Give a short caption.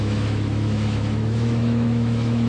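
Jet ski engine running at a steady cruising throttle, with the hull's spray and water rushing underneath. The engine note steps up and down a few times as the throttle changes.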